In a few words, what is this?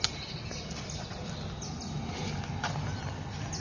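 bird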